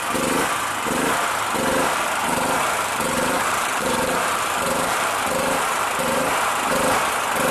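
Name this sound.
generator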